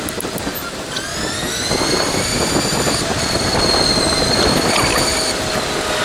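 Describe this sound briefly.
Electric bike's motor whining at speed over wind and tyre noise on asphalt.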